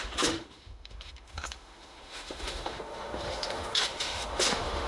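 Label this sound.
handling noise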